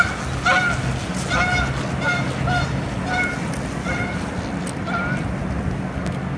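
A flock of Canada geese honking as they fly over, about ten short calls at irregular intervals that stop about two-thirds of the way through, over a steady low rumble.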